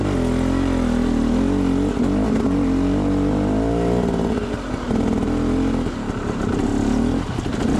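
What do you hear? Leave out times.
A trail motorcycle's engine running under load, its pitch rising and falling again and again as the throttle is worked, over a dense low rumble.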